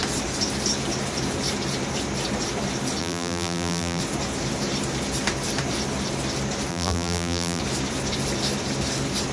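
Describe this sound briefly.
Whitetail fawns suckling from a row of bottles on a feeding rack: a steady run of small sucking and smacking clicks, over a faint steady low hum.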